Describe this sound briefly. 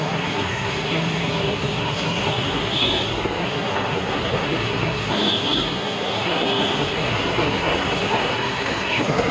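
Busy street ambience of motor traffic and passers-by's voices, with a few short vehicle-horn toots breaking through.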